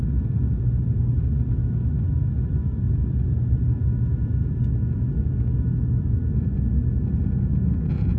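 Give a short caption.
Steady low drone of an ATR 72-600's twin turboprop engines and propellers in flight, heard from inside the cabin, with a few faint steady tones above the rumble.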